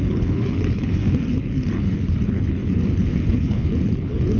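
A pack of motorcycle engines running at low speed close around, several of them revving so the engine pitch rises and falls, as the column creeps forward.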